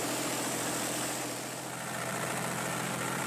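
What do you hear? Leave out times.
Deutz tractor's air-cooled diesel engine running steadily.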